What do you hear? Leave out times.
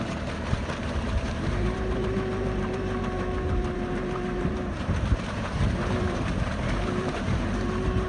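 Sherp amphibious ATV's diesel engine running steadily with a whining tone whose pitch repeatedly dips and recovers as the throttle and load change while the vehicle pushes through broken lake ice. A few sharp cracks stand out.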